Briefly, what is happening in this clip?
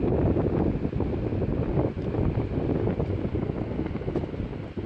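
Strong wind buffeting the microphone: a rough, gusty rumble that rises and falls irregularly.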